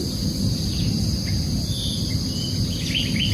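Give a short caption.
Insects drone steadily over a low outdoor rumble.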